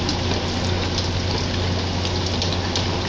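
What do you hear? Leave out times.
Steady background hiss with a low, even hum underneath and a few faint scattered ticks.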